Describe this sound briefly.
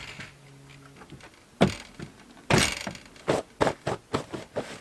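Boots stomping and knocking on wooden porch boards, likely to shake off snow.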